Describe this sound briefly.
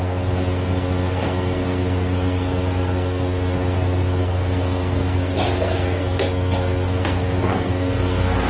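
A steady low mechanical hum with a few steady tones, like a fan or cooling machine running.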